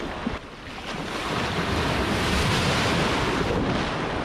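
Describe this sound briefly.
Shallow sea water washing and splashing close to the microphone.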